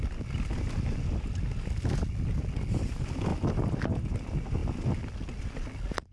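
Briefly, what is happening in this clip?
Mountain bike descending dirt forest singletrack: wind rumbling on the camera microphone over tyres rolling on dirt and leaf litter, with knocks and rattles from the bike over roots and bumps.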